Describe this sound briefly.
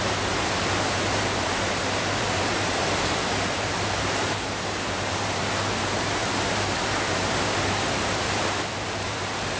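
Steady rush of water in a large aquarium tank, with a constant low hum underneath.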